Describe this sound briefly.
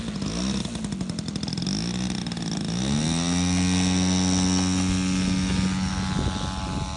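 Model Ju 87 Stuka's propeller engine, its pitch rising and falling with the throttle as the plane taxis.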